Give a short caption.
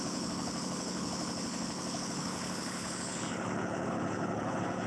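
Caterpillar 3046 inline six-cylinder diesel engine running on a test stand, mostly at a steady idle.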